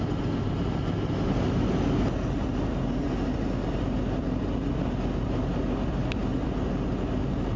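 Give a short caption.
Steady engine and tire noise of a vehicle driving on a snow-covered road, heard from inside the cabin: an even low rumble with hiss above it.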